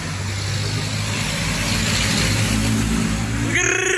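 Motor vehicle engine running close by with a steady low hum, the road noise swelling and fading as it passes.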